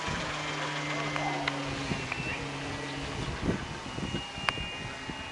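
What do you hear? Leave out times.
Engine of a large radio-controlled model aircraft flying overhead, a steady drone heard in two stretches, over wind noise and handling knocks on the microphone.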